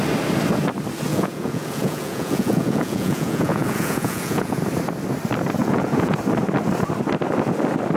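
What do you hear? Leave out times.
Small open motorboat underway at speed on choppy water: wind buffeting the microphone over the steady rush of water and wake along the hull.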